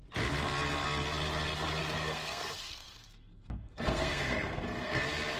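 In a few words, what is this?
power tool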